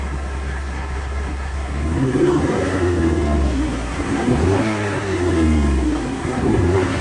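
Turbocharged engine of a 2017 Polaris Slingshot SL LE, fitted with an Alpha turbo kit and a custom exhaust married to the turbo muffler, idling and then revved three times from about one and a half seconds in, the pitch rising and falling with each rev.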